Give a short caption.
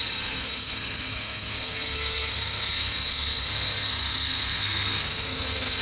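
Electric RC helicopter with a brushless motor hovering: a steady high-pitched whine from the motor and drive over a low rotor hum.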